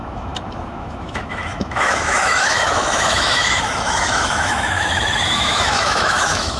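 A 1/16-scale 4WD electric RC car pulls away from standstill about one and a half seconds in and drives off across asphalt: motor and drivetrain whirring with tyre noise, swelling and easing as it speeds about, then dropping just before the end.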